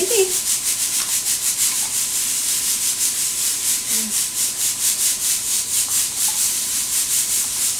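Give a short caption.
Dog panting steadily.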